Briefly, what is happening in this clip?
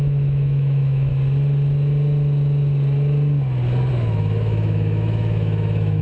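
Mercedes-Benz 280GE G-Wagen's straight-six petrol engine running under load as it pulls through soft sand. Its note steps up and down several times with the throttle.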